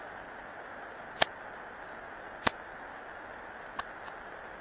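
Steady hiss with three sharp, short clicks about a second and a quarter apart, and another click at the very end.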